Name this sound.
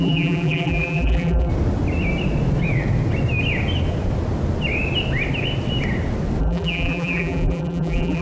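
bird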